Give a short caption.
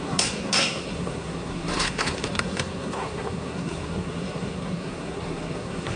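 Farrier's driving hammer tapping horseshoe nails through a steel shoe into the hoof wall: sharp metal-on-metal taps, irregular and in small groups.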